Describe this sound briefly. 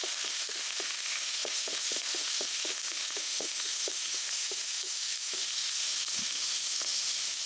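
Sliced onions and spices sizzling in hot oil in a metal pot, with a wooden spatula stirring and knocking against the pot in short clicks. The sizzle eases later on, after the chilli powder is stirred in.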